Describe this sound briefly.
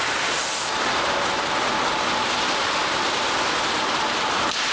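Automatic carpet washing machine's spray nozzles jetting water onto a rug: a steady rain-like hiss, over a faint steady hum from the running machine, with a few brief knocks.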